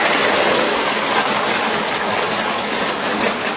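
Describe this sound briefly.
Model steam locomotive (Bachmann LNER Robinson O4) running on the layout's track with a train of loaded wagons.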